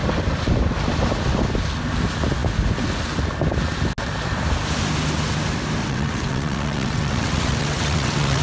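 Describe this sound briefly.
A motorboat engine hums steadily under wind buffeting the microphone and water rushing and splashing past the hull.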